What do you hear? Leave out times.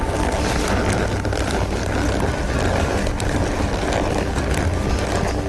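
Horse walking on soft arena sand under a western saddle: faint, scattered crackles and creaks of the tack and soft hoof falls over a low, steady rumble.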